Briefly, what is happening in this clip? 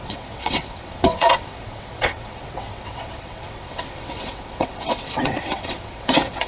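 Scattered clinks, knocks and scrapes of bricks and clay stove pipe being handled and shifted at a small brick stove.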